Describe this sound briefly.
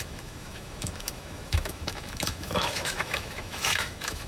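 Black cardstock and a clear plastic sheet being handled and folded by hand: light rustling with scattered taps and clicks.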